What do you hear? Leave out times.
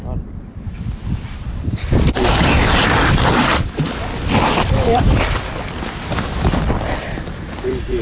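Wind buffeting a body-worn camera's microphone.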